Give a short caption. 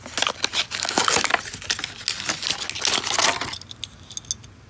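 Clear plastic blister pack crackling and crinkling as it is pulled apart by hand to free a die-cast toy car.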